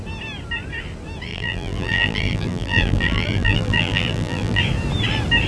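A flock of flamingos calling, a dense chatter of short, overlapping, goose-like honks, over a low rumble.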